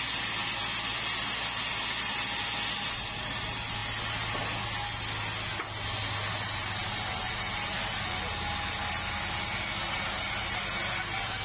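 Sawmill band saw running steadily, a low hum with a hiss over it, as it saws a long keruing board. A single sharp click about five and a half seconds in.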